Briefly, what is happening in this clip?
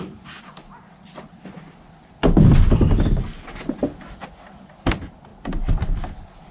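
Wooden board door being manoeuvred and set into its frame during a test fit: several separate wooden thunks and knocks.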